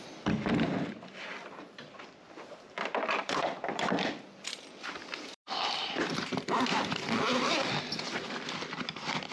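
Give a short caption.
Handling noise from work on the appliance and its cord: irregular knocks, clicks and rustling.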